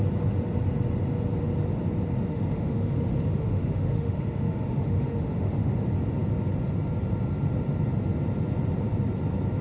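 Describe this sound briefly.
Jet airliner cabin noise during the landing approach.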